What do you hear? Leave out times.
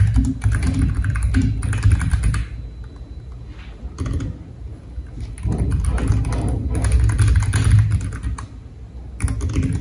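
Typing on a Keychron K3 V2 low-profile mechanical keyboard: quick runs of key clicks, broken by short pauses between phrases.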